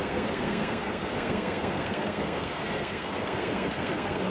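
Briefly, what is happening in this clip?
Loaded coal freight train's open wagons rolling past at speed close by: a steady, loud wheel-on-rail rumble and clatter.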